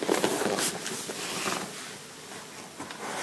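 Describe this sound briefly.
Cardboard packaging being opened by hand: a tape seal torn off.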